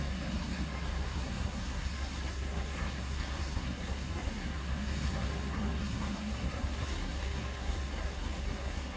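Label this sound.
heavy machinery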